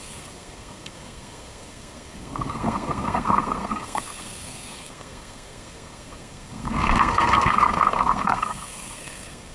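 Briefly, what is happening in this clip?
Scuba diver breathing underwater through a regulator.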